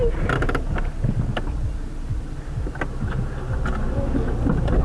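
Low, steady vehicle rumble with scattered light clicks and knocks, as picked up by a car-mounted dashcam; a held horn-like tone cuts off just after the start.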